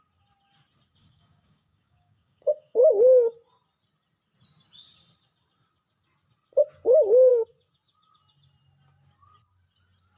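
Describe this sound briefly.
Sulawesi black pigeon calling.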